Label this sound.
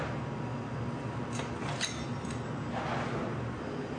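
bakery equipment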